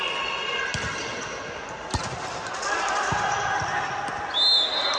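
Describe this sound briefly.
Volleyball gym sounds: sharp hits and bounces of volleyballs scattered throughout, short high sneaker squeaks on the court floor, and players' voices calling and chattering in a large hall.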